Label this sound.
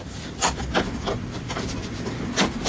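tv handling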